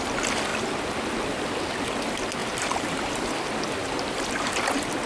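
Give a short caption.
Steady rush of flowing river water, with a few faint ticks scattered through it.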